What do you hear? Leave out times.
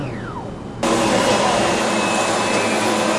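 A vacuum cleaner motor running with a steady hum.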